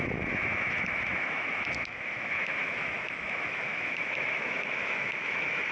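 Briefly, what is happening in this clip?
Small waves breaking and water washing in the shallows.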